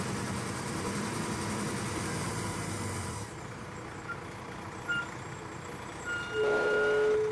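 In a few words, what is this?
bus engine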